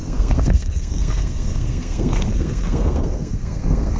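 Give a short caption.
Mountain bike ridden fast down a dry dirt trail. Wind rumbles on the microphone, with tyre noise and frequent knocks and rattles from the bike over bumps.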